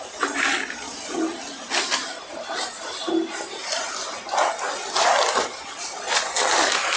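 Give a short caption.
Stiff silk saree fabric rustling and crinkling in irregular bursts as it is handled and folded.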